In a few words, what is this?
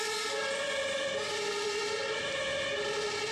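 siren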